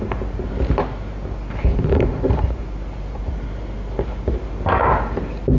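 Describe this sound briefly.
Hands working nylon fishing line and small tackle over a wooden table.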